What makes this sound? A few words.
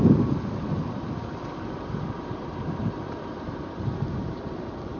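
thunderstorm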